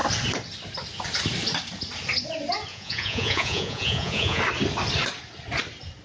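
Small birds chirping, with several sharp knocks and clicks mixed in, loudest about half a second in and again near the end.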